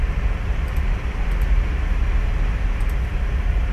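Steady low background hum with a few faint, sharp mouse clicks as a linetype is picked and the dialog is closed.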